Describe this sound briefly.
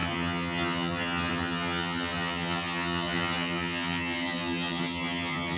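Two diesel farm tractors running at full throttle against each other in a tug-of-war, engines labouring under heavy load.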